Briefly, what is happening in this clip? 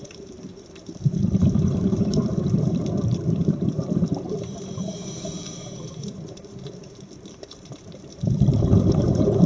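Scuba diver breathing through a regulator underwater.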